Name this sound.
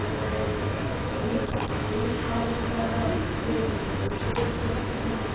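computer mouse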